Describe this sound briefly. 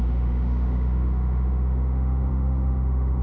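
2019 Volvo V40 T5's 2.0-litre turbocharged four-cylinder heard at the tail through a Polestar exhaust while driving.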